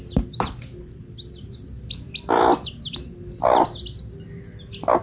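Newly hatched domestic chicks peeping: a steady run of short, high, down-sliding peeps. A sharp click comes about half a second in, and three louder, rougher sounds break in about a second apart in the second half.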